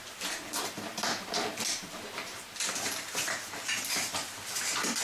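Tall cardboard wine gift box being opened by hand: scattered rustles, scrapes and light taps of cardboard.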